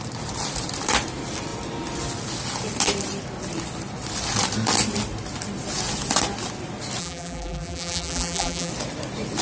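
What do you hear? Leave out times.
Plastic courier mailer bag crinkling and tearing as it is cut open with a small knife.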